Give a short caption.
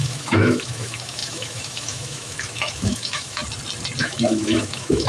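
Sliced onions frying in hot oil in a kadhai: a steady sizzle with many small crackling spits.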